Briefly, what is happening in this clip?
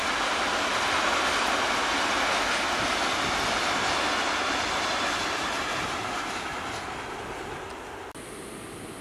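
E.494 electric locomotive giving a long horn salute as it passes.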